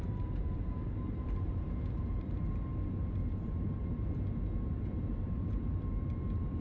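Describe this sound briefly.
Airliner jet engine heard from inside the cabin over the wing.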